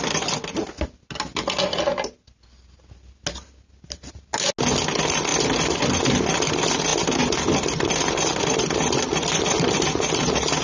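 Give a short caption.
Straight-stitch domestic sewing machine running at speed, its needle stitching free-motion embroidery in a rapid, even rattle.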